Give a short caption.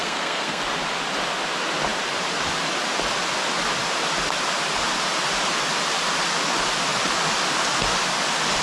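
Rushing mountain creek: a steady hiss of water running over rocks.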